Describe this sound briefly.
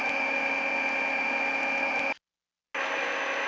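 Gearbox noise played back from a microphone-array beamforming recording: a steady, dense mechanical hum made of many fixed tones whose mix shifts as the listening point moves over the housing.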